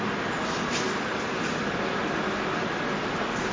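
Steady background noise with a faint low hum, like a fan or machine running in the room, while a marker writes on a whiteboard with a faint short scratch about a second in.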